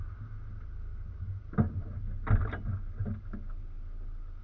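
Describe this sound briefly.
VW Golf GTI mk2 8v rolling slowly over a dirt road, heard close to the front wheel: a steady low rumble with a few sharp knocks.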